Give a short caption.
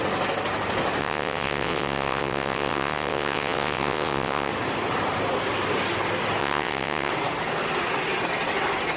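Big Thunder Mountain Railroad mine-train roller coaster running along its track, a steady, loud clatter and rattle of its wheels and cars.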